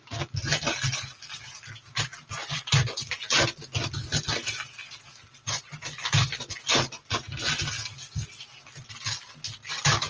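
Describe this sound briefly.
Foil trading-card pack wrappers being torn open and crinkled by hand, with the cards inside handled and set down. Many sharp, irregular crackles and snaps.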